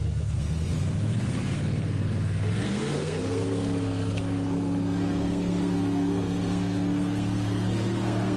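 Pickup truck engine revving up over a couple of seconds and then held at high revs as the truck ploughs through deep muddy water, its note dipping slightly near the end.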